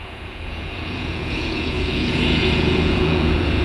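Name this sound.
engine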